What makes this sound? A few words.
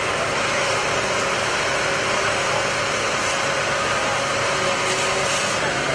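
power cutter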